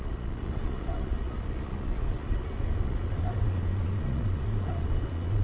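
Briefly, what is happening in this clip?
Outdoor background ambience.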